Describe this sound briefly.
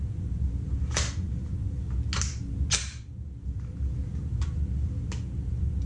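Several sharp clicks and knocks from a 10mm Roni carbine chassis being picked up from the bench and brought to the shoulder, over a steady low rumble. No shot is fired.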